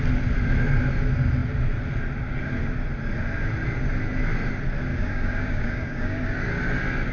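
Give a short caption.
ATV engine running at speed, its pitch rising and falling with the throttle, over a steady rushing noise.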